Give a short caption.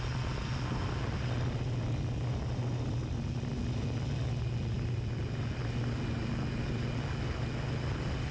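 Homebuilt quadcopter's electric motors and propellers running steadily in flight, heard close up from its own onboard camera: a loud, even buzz with a high motor whine above it.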